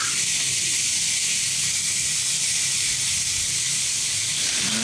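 Raw steaks sizzling steadily as they sear on the hot ribbed plate of an electric contact grill.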